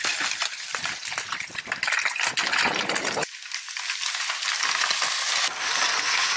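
Dense crackling and rustling of dry leaf litter and twigs, full of small clicks, as a Deep Robotics Lynx wheel-legged robot's wheels churn through the forest floor. The deeper part of the sound drops away a little over a third of the way in.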